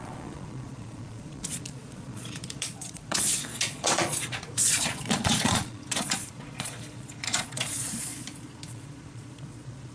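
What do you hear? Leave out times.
Sliding paper trimmer cutting patterned paper, several short hissing strokes of the blade carriage along its track, mixed with clicks and rustles of card being handled and positioned on the trimmer.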